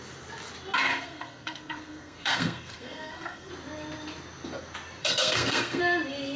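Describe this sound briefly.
A stainless steel steamer pot and its lid clanking as they are handled while steamed chicken pieces are tipped from the pot onto a plate. A few sharp metal knocks come spread out.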